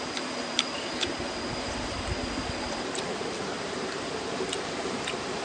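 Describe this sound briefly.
A person chewing cooked fish with the mouth closed: scattered soft, sharp clicks at irregular intervals over a steady background hiss and a steady high-pitched tone.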